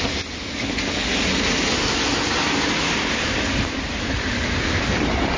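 Steady hiss of traffic on a rain-wet road, a little louder in the middle.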